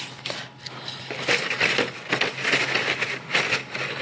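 Corrugated paper rustling and crackling as a paper hat brim with folded tabs is worked into the hat by hand, with two sharper crackles about halfway through.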